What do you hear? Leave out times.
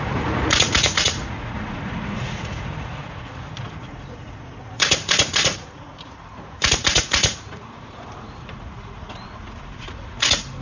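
Pneumatic nail gun firing into wooden bed slats in quick single shots.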